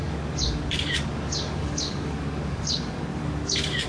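Barn swallow at its nest under the eaves giving short, high chirps, each dropping slightly in pitch, about two a second, with two louder, longer calls about a second in and near the end.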